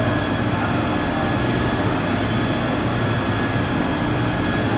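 Steady mechanical hum of a multi-wheeled self-propelled transporter carrying a rocket engine section slowly across a factory floor, with a short hiss about one and a half seconds in.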